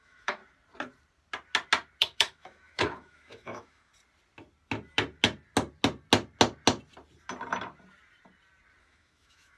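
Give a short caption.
Quick runs of sharp metal-and-wood taps and clicks as the brass saw screws are worked and tapped into the wooden handle and blade of an old backsaw. They don't want to go through.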